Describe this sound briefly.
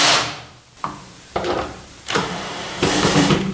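Cordless drill-driver whirring in a run of short bursts, its pitch shifting from burst to burst, as screws are driven into the plastic parts.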